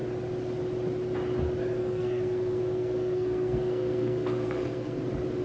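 Room tone: a steady mechanical hum with one droning tone held throughout, and a few faint low thumps.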